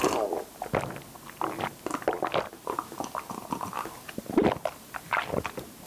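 Close-miked gulping and swallowing as a man drinks a milky drink in long draughts from a plastic cup: a steady run of gulps about two or three a second, a few of them louder.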